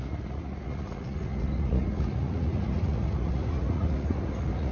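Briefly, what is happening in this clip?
City bus riding along: a steady low engine and road rumble heard from inside the cabin.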